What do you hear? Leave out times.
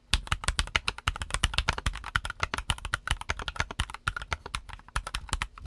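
Stock Mistel MD600 split Alice-layout mechanical keyboard with Gateron Silver linear switches and OEM-profile ABS keycaps, typed on continuously.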